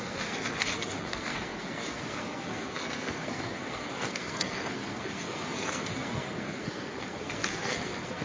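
Fast-flowing open river water rushing steadily past snow-covered shore ice, with faint small splashes.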